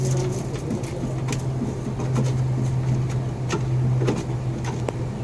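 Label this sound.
chicken footsteps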